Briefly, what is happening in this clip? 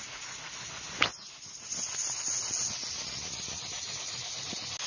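Small twin-cylinder compressed-air engine with clear cylinders running fast.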